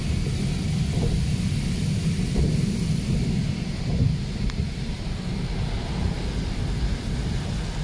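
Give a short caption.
Automatic car wash heard from inside the car: cloth wash strips slap and scrub against the windshield and body amid hissing water spray.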